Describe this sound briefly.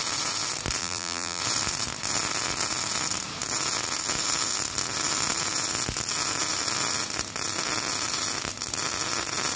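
MIG welding arc with solid wire on steel, running continuously with a steady crackling hiss and a few brief dips in level where the arc momentarily eases.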